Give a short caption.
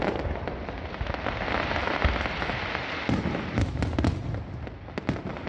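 Fireworks display: dense crackling from crackle-star shells.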